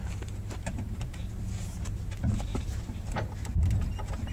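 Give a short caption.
Scattered light metallic clicks and a few dull low thumps from a socket wrench with a long steel pipe extension being levered on a car's wheel bolt.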